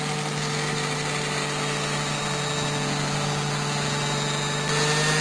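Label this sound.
orbital sander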